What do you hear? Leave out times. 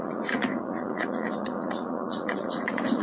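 Small scattered plastic clicks and light scrapes from handling a Mega Construx dragon figure: its joints being bent into pose and its feet set down on a wooden tabletop.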